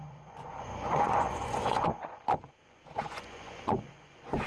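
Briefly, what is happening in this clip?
Catfish being skinned by hand: irregular clicks and knocks from pliers and knife on the fish and table, with a few longer rasping sounds as the skin is pulled off.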